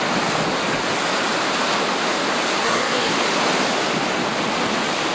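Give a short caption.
Steady rushing noise of wind and sea, even throughout, with no distinct splashes or knocks.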